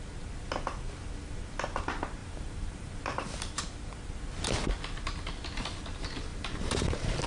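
Computer keyboard keys and mouse buttons clicking in scattered single strokes, with sharper clicks about four and a half seconds in and again just after seven.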